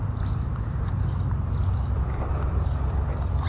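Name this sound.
drone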